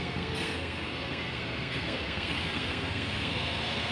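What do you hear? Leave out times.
Bus station traffic: a steady low diesel hum from idling double-decker buses.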